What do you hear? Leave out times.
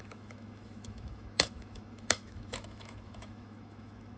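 Light clicks and taps from a plastic DVD case being handled.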